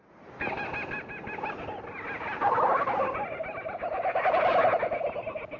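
Bird calls played at the opening of a shortwave broadcast and received by radio: rapid, repeated chattering phrases over the band's hiss, fading in at the start and growing louder about halfway through.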